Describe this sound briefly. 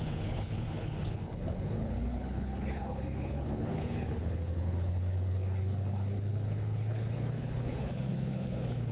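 Cummins B Gas Plus natural-gas engine and Allison automatic transmission of a 2007 Eldorado National EZ Rider II transit bus, heard from inside the cabin as the bus gets under way.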